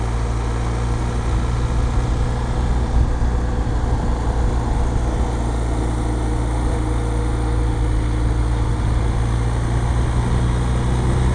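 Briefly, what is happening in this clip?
BMW R1250 GS Adventure's boxer-twin engine running steadily at cruising speed, mixed with wind rush at the rider's helmet.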